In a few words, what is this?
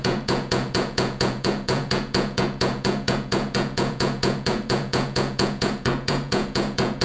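hammer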